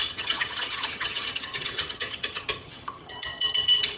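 Wire whisk beating flour into a milk-and-oil batter in a bowl: a quick, busy run of clicks and scrapes against the bowl. About three seconds in, a few sharp taps that ring briefly.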